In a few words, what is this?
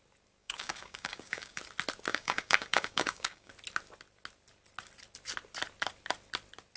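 spoon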